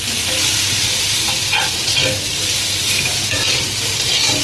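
Noodles with mustard greens and bean sprouts sizzling in a non-stick wok, with a black spatula scraping and knocking against the pan a handful of times as they are stirred.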